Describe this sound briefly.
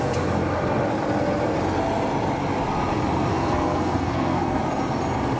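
Jenz HEM 561 Z wood chipper and the tractor driving it, running steadily and heard from inside the tractor cab, with a loud, even machine drone.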